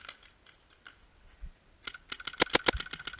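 Paintball markers firing: a few scattered shots, then a rapid string of about a dozen shots around the middle.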